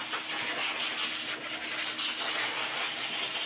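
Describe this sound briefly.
Pet blow dryer running with a steady rush of air over a low motor hum, swelling and dipping in loudness as the airflow moves over the dog's coat.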